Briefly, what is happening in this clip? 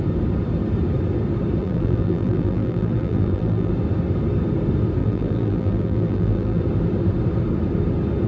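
Jet airliner in flight heard from inside the cabin beside the wing: a steady deep rumble of engine and air noise with a faint constant hum over it.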